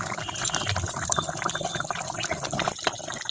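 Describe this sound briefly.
Fish curry boiling hard in a kadhai: a steady bubbling hiss full of fine pops and crackles.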